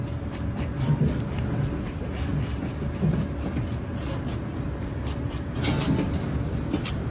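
Metal spoon scraping seeds and stringy pulp out of a raw kabocha squash, in irregular scrapes and soft knocks against the rind. Near the end, a few sharper strokes fit a Chinese cleaver chopping squash on a cutting board. A steady hum runs underneath.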